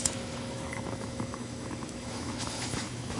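A few faint, light metallic clicks in the first half-second or so as straight pins are picked up from the table. After that the room is quiet except for a faint steady hum.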